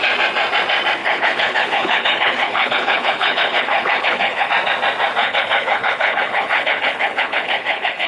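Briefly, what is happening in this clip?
Model steam tank engine hauling coaches past on the track.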